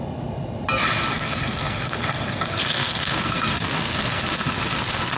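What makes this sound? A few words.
frying chicken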